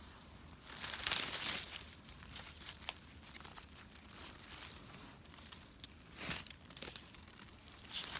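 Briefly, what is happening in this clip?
Forest-floor litter of leaves, pine needles and twigs rustling and crackling under a gloved hand picking mushrooms, in several short bursts.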